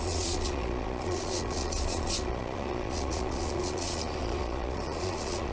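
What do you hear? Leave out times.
Straight razor scraping through week-old stubble in a series of short strokes, over a steady low hum.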